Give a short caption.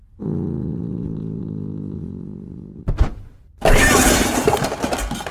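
A thump.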